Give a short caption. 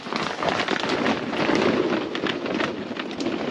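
Plastic bait packaging rustling and crinkling as it is handled, a steady dense crackle of small clicks.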